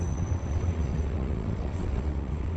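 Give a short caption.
Steady low rumble of city road traffic mixed with the distant jet roar of an Airbus A350-1000 and its Rolls-Royce Trent XWB turbofans passing overhead.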